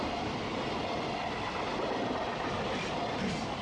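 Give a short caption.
Japanese level-crossing bell ringing in a steady, rapid ding-ding.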